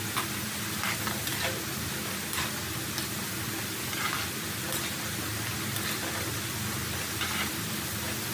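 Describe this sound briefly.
Potato sticks deep-frying in oil in a metal wok, a steady sizzle throughout. Scattered sharp clicks and taps of metal tongs against the wok as the fries are turned.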